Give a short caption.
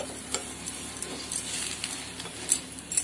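Steel spoon spreading ghee over a paratha in a flat pan, making light irregular clicks and scrapes against the pan and the bread.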